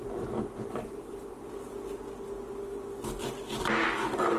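Kitchen knife cutting through a strawberry onto a plastic cutting board: two sharp knocks near the end. A steady low hum lies underneath throughout.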